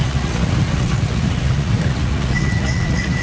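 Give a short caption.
Steady low rumble of street traffic and riding noise heard from a moving becak (cycle rickshaw).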